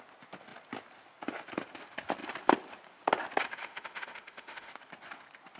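Horse cantering past on an arena surface: a run of sharp, uneven hoofbeats that grows louder and is loudest a little past the middle as the horse passes closest, then fades.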